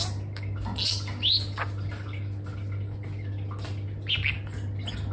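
Budgerigar giving short, high chirps in scattered bursts, one of them rising in pitch, over a steady low hum.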